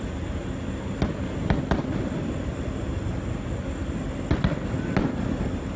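Fireworks going off: six sharp bangs in two quick groups of three, the first group about a second in and the second about four and a half seconds in, over a steady low background rumble.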